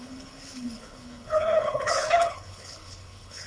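A bird call: one short, wavering call about one and a half seconds in, lasting about a second, over a quiet outdoor background.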